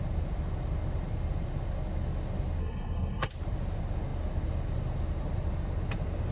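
.22 calibre PCP air rifle fired once from inside a vehicle, about halfway through: a single sharp crack, the loudest sound, over the steady low rumble of the idling vehicle. A much fainter click follows near the end.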